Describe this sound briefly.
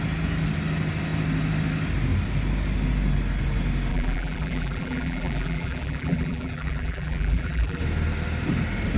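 A vehicle's engine running, a steady low hum over a constant rushing noise.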